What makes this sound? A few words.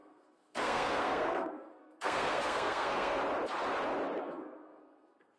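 pistol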